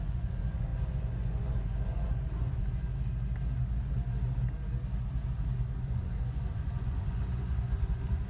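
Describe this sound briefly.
Motor vehicle engine running steadily, with a constant low rumble.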